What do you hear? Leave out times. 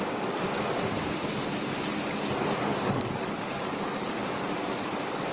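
Steady noise of tyres on a flooded road and heavy rain on a moving car, heard inside the cabin, with a low engine and road hum underneath.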